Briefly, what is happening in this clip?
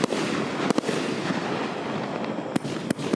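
Miracle Fireworks M5085 Gender Reveal Party, a 35-shot 500 g consumer fireworks cake, firing in rapid succession. A continuous dense crackle is punctuated by many sharp cracks and pops from the shots and their bursts.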